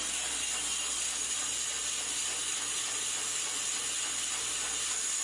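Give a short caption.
Bandsaw running with a wide resaw blade.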